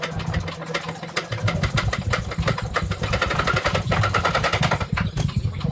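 Tool clicking rapidly and evenly as the rear tie rod (toe adjuster) nut is run off; the clicking stops about four and a half seconds in.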